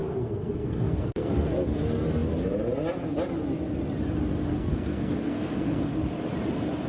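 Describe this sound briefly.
Sport motorcycle engines running at low speed.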